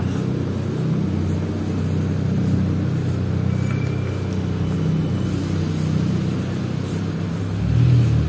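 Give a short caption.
Street traffic ambience.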